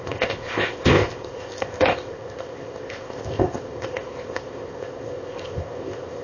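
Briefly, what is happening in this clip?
Macaque chewing a mouthful of porridge, with scattered wet lip smacks and mouth clicks.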